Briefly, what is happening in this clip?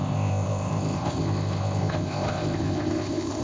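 JCB 3DX backhoe loader's diesel engine running while the front loader bucket is worked.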